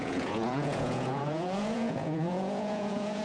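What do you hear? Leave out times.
Rally car engine accelerating hard through the gears.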